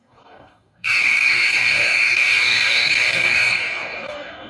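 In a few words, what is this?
buzzer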